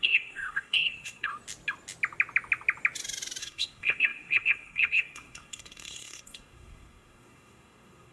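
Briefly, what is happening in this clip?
Thrush nightingale singing.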